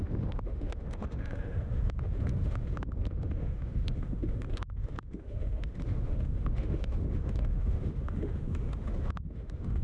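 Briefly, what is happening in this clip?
Wind buffeting an action camera's microphone in a rainstorm: a loud, continuous low rumble, with scattered sharp ticks through it.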